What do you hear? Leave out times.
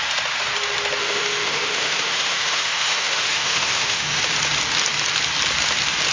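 KATO E235-1000 N-gauge model train running along its track: a steady rain-like hiss of wheels on rail with low rumble and a faint wavering motor hum.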